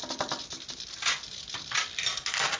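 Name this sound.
money box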